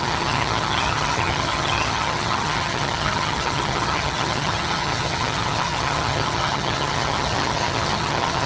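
Steady outdoor street ambience: a fountain splashing and traffic noise, with a brief low hum about five seconds in.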